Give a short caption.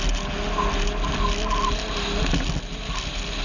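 A car's engine is revved hard as it slides around a dirt track, heard from a camera mounted on the car, with a heavy low rumble underneath. The engine's pitch climbs and drops several times.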